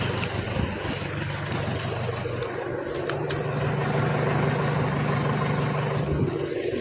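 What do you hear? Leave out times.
Isuzu Panther's four-cylinder diesel engine idling steadily just after a start, running evenly, which the seller calls a good, healthy engine.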